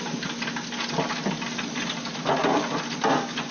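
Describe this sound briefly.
Hot oil in an electric deep fryer crackling and sizzling steadily as a basket of fried mangrove snapper is lifted out to drain.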